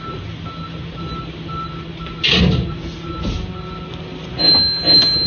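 Hankyu 9000 series train standing at a station platform: a steady low hum with a short beep repeating about twice a second for some four seconds, a loud thud about two seconds in, then a high steady tone and a few knocks near the end.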